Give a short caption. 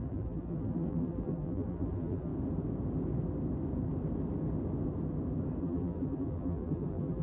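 Steady cabin noise of an Airbus A320neo in flight: an even rush of engine and airflow noise with a low, steady drone underneath.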